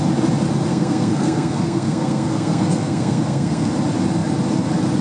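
Steady, deep cabin noise inside a Boeing 767-300ER on approach: engine and airflow noise heard from a seat over the wing.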